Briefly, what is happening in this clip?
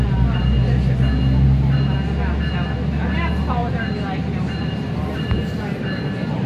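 SMART diesel multiple-unit railcar heard from inside the passenger cabin as it pulls away from a station: a steady low engine and running rumble with a faint high whine.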